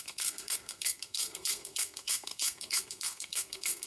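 Small fine-mist spray bottle pumped rapidly, about five short spritzes a second, wetting the painted tag so the paint will run.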